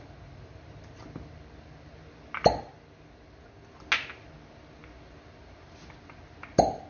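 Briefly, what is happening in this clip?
Heated glass suction cups being set one after another onto bare skin in traditional fire cupping.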